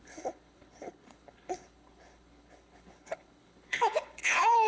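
Baby vocalizing: a few soft grunts, then about four seconds in a couple of short loud bursts and a long drawn-out coo that rises and falls in pitch.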